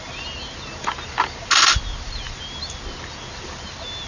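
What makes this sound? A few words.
camera shutter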